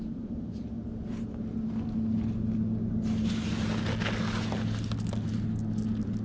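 A hand rummaging in a cloth pouch, with the rustle starting about three seconds in, followed by steel slingshot balls clicking against each other as they are scooped into the palm. A steady low hum runs underneath.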